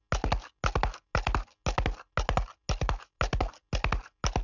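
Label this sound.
horse hooves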